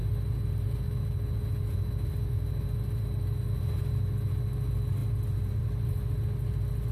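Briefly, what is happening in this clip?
EMD SD40-2 diesel-electric locomotive running under way, its 16-cylinder turbocharged two-stroke diesel giving a steady deep rumble.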